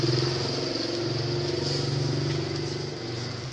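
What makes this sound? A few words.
engine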